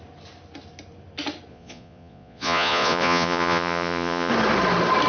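Irrigation well pump's engine starting with a sudden loud catch about two and a half seconds in, then running loud and steady. A few light clicks come before it.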